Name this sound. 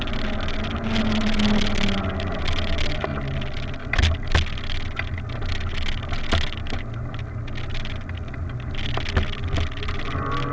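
wind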